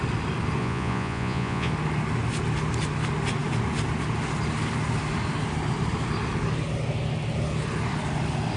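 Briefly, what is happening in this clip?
Steady low rumble at an even level.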